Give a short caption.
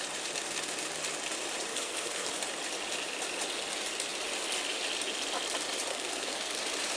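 N gauge model trains running on the track: a steady whir and rattle of small wheels and motors.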